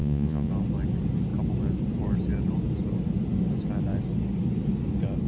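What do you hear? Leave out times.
Steady, loud rumble of airliner cabin noise from the engines and airflow, with faint voices under it.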